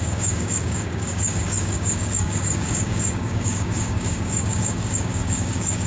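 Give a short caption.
Nestling birds begging.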